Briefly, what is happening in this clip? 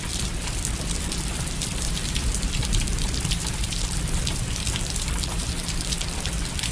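Steady rainfall, a dense hiss of many small drops landing, with a faint steady low hum underneath.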